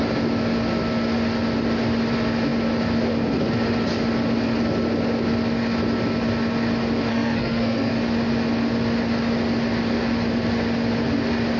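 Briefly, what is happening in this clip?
JR 211-series electric multiple unit running at speed: a steady traction-motor tone holding one pitch over the rumble of wheels on rail.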